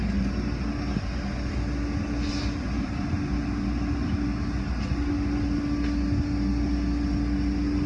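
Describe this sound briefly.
Automatic car wash heard from inside the car: a steady rush of water and wash machinery over the car, with a low rumble.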